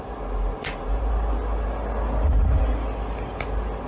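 Small scissors snipping the jump threads of a machine embroidery: two sharp snips, one about a second in and one near the end, over a low rumble that is loudest around the middle.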